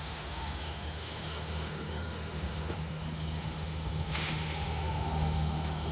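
Asian elephant feeding in a pile of cut bamboo: leaves rustling, with a sharp crunch about four seconds in. A steady high whine runs underneath.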